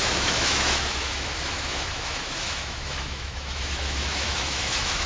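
Ocean waves washing: a steady hiss that swells a few times, over a low rumble.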